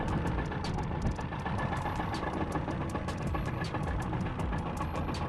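Enduro outboard motor running steadily at low speed, with frequent sharp clicks over the engine sound.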